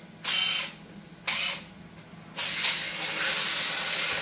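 Power drill run in two short bursts, then steadily, drilling holes in metal.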